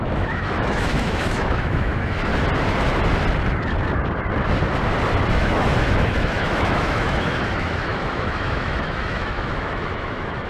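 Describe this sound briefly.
Airflow rushing over the onboard camera of a 1/8 scale Nemere RC glider in flight, a steady whooshing wind noise.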